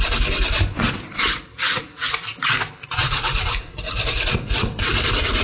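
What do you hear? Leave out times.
A 180 grit hand nail file rasping back and forth over an acrylic nail in short, irregular strokes, blending the acrylic into the natural nail and prepping the nail surface.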